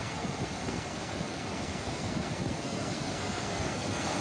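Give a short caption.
Sea surf breaking and washing up a sandy beach, a steady rushing noise, with wind on the microphone.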